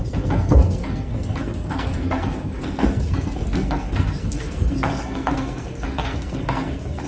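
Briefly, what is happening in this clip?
Classroom room tone: scattered small taps and knocks of pens and desks over a steady low hum.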